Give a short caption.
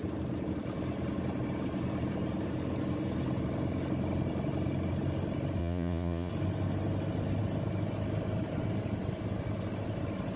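Engine of an open-top Willys jeep running steadily at an even speed while it drives along the road.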